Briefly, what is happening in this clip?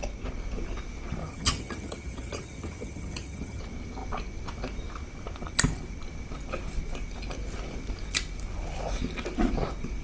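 Close-miked chewing and biting of a chicken burger.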